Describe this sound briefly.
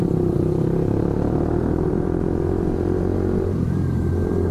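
Suzuki GSX-S150's single-cylinder 150 cc engine running through an aftermarket SARP exhaust while the bike is ridden: the engine note climbs and falls as the throttle is opened and closed.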